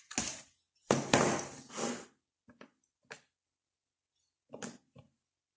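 Hard plastic parts of a toy doll's rocking cot knocking and clicking as the rocker pieces are pulled off and handled: a louder scrape lasting about a second near the start, then a few single knocks.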